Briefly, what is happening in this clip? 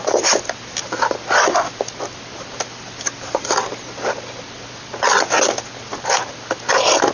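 Fingers flicking through stacks of sports cards in rigid plastic holders packed in a cardboard storage box.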